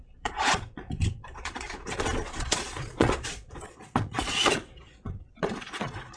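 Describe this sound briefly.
A cardboard hobby box of trading cards being torn open and its wrapped card packs pulled out and handled, giving irregular crinkling, rustling and small clicks.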